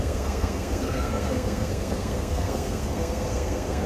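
Escalator running: a steady low mechanical rumble with a faint hum, heard while riding on the moving steps.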